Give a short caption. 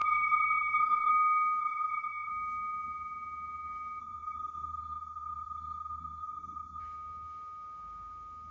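A struck singing bowl ringing out and slowly fading, a clear steady tone with a fainter higher one above it.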